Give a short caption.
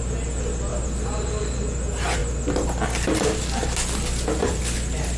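Sharp clicks and light knocks from a metal card tin and the cardboard card box on it being handled.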